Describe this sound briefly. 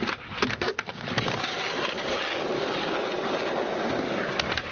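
Skateboard wheels rolling on concrete.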